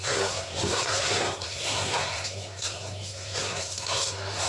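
A wooden spatula scraping and stirring peanuts in crumbly sugar around a nonstick frying pan, a gritty scraping that comes in repeated strokes.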